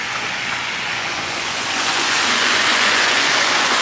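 Water of a large fountain splashing and pouring in a steady rush, getting louder about two seconds in.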